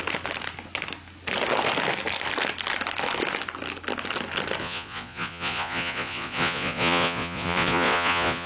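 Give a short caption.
Plastic food packaging crinkling and rustling as it is handled.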